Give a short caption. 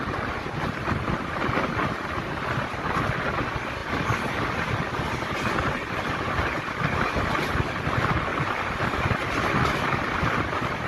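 Steady rushing noise of a train running at speed, heard from aboard with wind buffeting the microphone, as another train passes close on the next track.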